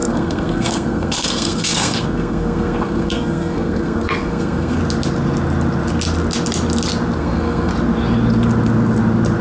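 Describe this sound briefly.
Close-up eating sounds of a seafood boil: chewing and biting into shrimp, with short wet clicks and crunches scattered through.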